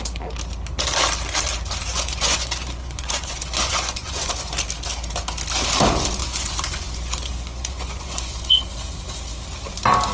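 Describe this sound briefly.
Baking paper and plastic wrap crinkling and rustling, with scattered sharp knocks and clinks of a metal pizza pan as a grilled cake is handled.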